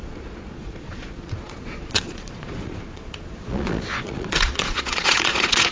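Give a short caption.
Plastic cello-pack wrappers of 2020 Panini Mosaic football trading cards crinkling and tearing as they are torn open and handled.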